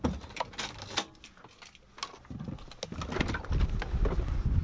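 A run of sharp clicks and rattles from keys and controls being handled in a vehicle cab. About four seconds in, a loud low rumble of wind buffeting the microphone takes over.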